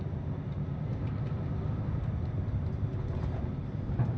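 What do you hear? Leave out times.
Ride noise inside a moving city bus: a steady low engine and road rumble with a faint wavering whine above it, and a few short clicks or rattles.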